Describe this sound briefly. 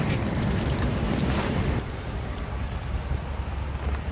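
Stainless-steel wood-gas backpacking stove burning wood pellets, gasifying.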